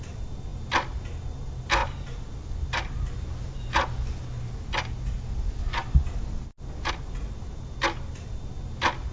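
A clock ticking steadily, about once a second, over a low steady hum; the sound cuts out for an instant a little past six and a half seconds in.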